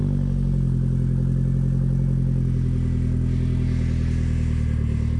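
Toyota Celica Alltrac (ST165) 3S-GTE turbocharged four-cylinder engine running at a steady idle, just caught on a cold start. It cuts off suddenly at the end.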